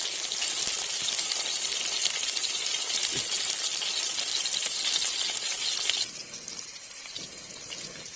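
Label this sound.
frying food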